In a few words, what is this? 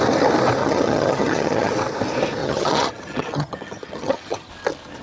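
spin dryer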